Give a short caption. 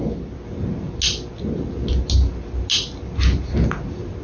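Small metal clicks from a die-cast miniature 1911 model pistol being worked by hand at its slide lock.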